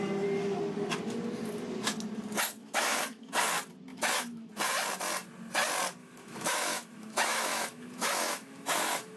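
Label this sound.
impact wrench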